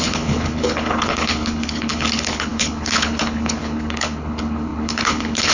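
A plastic laminating pouch and paper being handled: a run of light crinkles and clicks, with a longer, denser rustle near the end.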